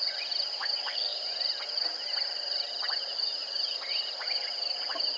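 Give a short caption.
Nocturnal chorus of insects and frogs: a steady high-pitched insect trill, with many short frog-like chirps and clicks scattered throughout.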